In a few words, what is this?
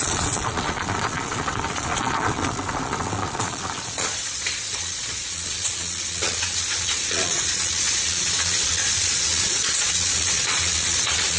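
frying food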